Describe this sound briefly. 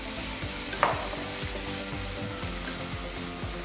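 Ground chilli paste and cockles sizzling in a hot frying pan while a wooden spatula stirs them.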